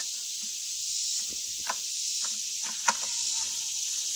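Steady high drone of insects in the woods, with a few light clicks and taps from hands working in an engine bay, the sharpest about two and three seconds in.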